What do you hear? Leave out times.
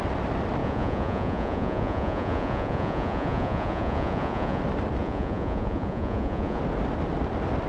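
Steady, loud rush of wind over the microphone of a camera mounted on a hang glider's wing in flight.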